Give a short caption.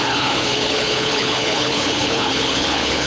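Karosa B 961 articulated diesel bus.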